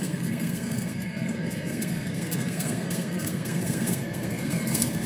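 Car engine running steadily at low speed as the vehicle drives along a rough dirt track, with tyre and road noise.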